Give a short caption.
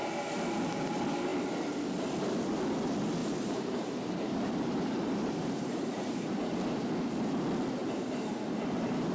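Kintetsu electric train pulling out of an underground station.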